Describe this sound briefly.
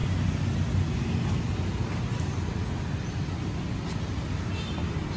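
Hyosung GT650R's DOHC V-twin engine idling steadily.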